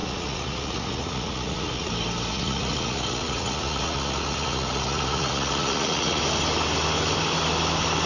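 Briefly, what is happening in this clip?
Rotax 912iS four-cylinder engine of a Van's RV-12iS running with the propeller turning, on its first run.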